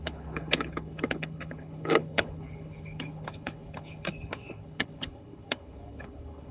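Irregular light clicks and taps of plastic air-box parts and clips being handled, over a steady low hum.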